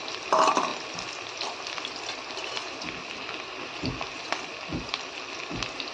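Sliced onions and garlic sizzling steadily in hot oil with roasted cumin in an iron kadhai, the start of a kadhi tempering. A few soft knocks come in the second half.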